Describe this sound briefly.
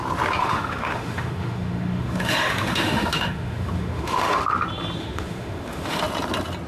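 Sweet corn kernels poured in scoopfuls into a stainless steel mixer-grinder jar, rattling and clinking against the steel and the blades, in about five separate pours.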